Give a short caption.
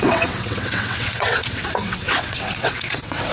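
Kitchen knife cutting eggplant on a wooden chopping board.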